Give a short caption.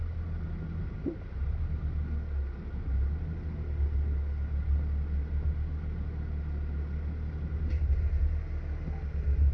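Off-road 4x4's engine and drivetrain running at low speed on a rough dirt trail, a steady low rumble.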